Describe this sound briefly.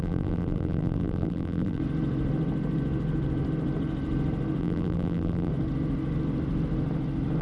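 Helicopter in steady flight, its rotor and engine running at a constant pitch: an even, unchanging hum made of several steady low tones.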